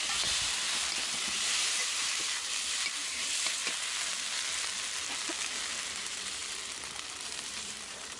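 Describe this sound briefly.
Anabas (climbing perch) pieces and spice paste frying in a hot wok: a loud, steady sizzle, with the metal spatula scraping and ticking against the pan as it is stirred.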